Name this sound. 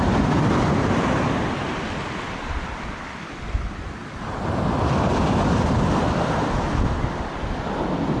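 sea waves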